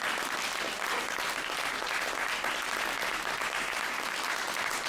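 Audience applauding steadily: dense, fast clapping from many hands, with no let-up.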